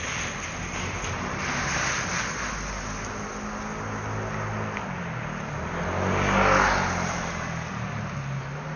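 Street traffic passing close by: engine hum and tyre noise swell and fade as vehicles go by, with the loudest pass, a motorcycle, about six seconds in.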